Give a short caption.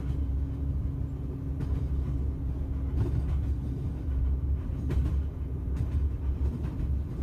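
81-717.5 metro train running at speed, heard from the driver's cab.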